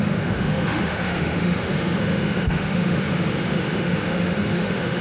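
Steady low machine hum of running equipment in the shop, with a short rustle about a second in and one dull knock about halfway through.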